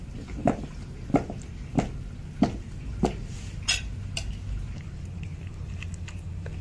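Soft, wet taps and clicks of hands working a raw whole chicken and a metal spoon packing stuffing into its cavity. About six evenly spaced taps come in the first half, the last one sharper, then only faint handling.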